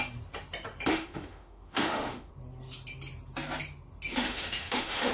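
Tableware clattering: plates, metal serving tongs and chopsticks knocking and clinking on a tabletop as food is served, in a string of separate knocks that come thickest near the end.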